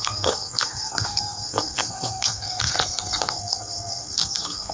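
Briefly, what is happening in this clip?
Close-up chewing of fried chicken feet: irregular crunching and wet smacking clicks as skin and small bones are bitten and chewed. A steady high-pitched insect drone runs behind.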